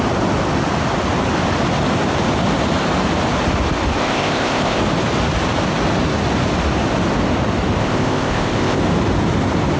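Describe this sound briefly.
Ocean surf breaking and washing up a sandy beach in a steady wash, with wind on the microphone.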